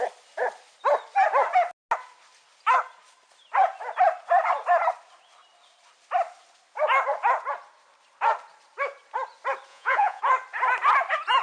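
Boar-hunting dogs barking in quick volleys of repeated barks, with short pauses between volleys.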